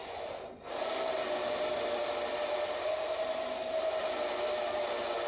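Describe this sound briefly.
Flatbed recovery truck's hydraulic pump running.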